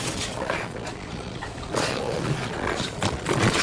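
A person biting into and chewing a Whopper burger close to the microphone: a run of small mouth clicks and smacks.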